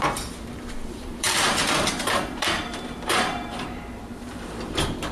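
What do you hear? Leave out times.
A metal baking sheet of cookie dough being put into an oven: a series of sharp metallic clanks and knocks.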